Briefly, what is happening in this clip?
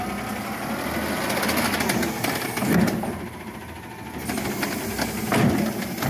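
Peterbilt 320 natural-gas garbage truck working its automated side-loader arm: the engine runs under a hydraulic whine that rises and falls as the arm moves, with several sharp bangs as the cart is gripped, lifted and shaken empty over the hopper.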